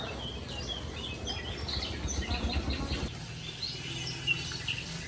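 Birds chirping and tweeting over the low, rhythmic rub of a stone roller grinding spice paste on a flat grinding stone (sil-nora).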